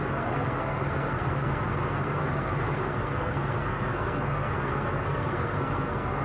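Steady low rumble and hum of a diesel-hauled passenger train, heard from one of its carriages, with no sudden sounds.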